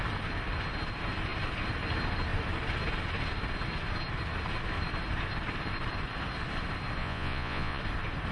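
Union Pacific 844, a 4-8-4 Northern steam locomotive, running at speed: a steady, continuous roar of exhaust and running gear with no separate chuffs.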